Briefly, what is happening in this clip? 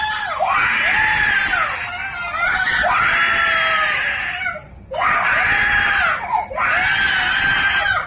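A toddler screaming and crying in long, high, wavering wails, several bouts with short breaths between.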